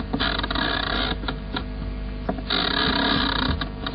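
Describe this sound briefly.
Crackling, rasping noise that comes and goes in irregular stretches with short gaps, over a steady low hum, from an old film's soundtrack.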